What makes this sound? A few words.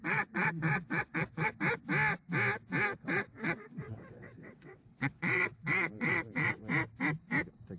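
duck call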